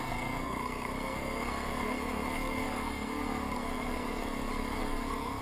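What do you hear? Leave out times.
Dirt bike engine pulling steadily under throttle along a rough trail.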